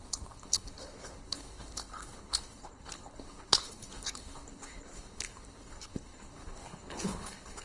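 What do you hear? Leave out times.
People eating rice and chicken curry by hand from steel plates: chewing and crunching, with frequent small clicks of fingers and food against the plates.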